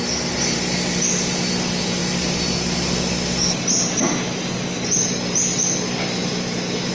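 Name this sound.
river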